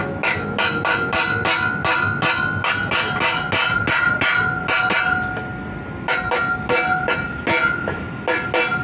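Rapid hammer blows on metal, about three a second, each leaving a ringing tone. The hammering pauses briefly about five seconds in, starts again, and stops near the end.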